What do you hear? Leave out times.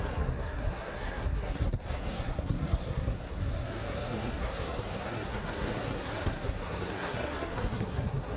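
Farm machinery running steadily: a heavy engine's low rumble with mechanical rattle, and wind buffeting the microphone.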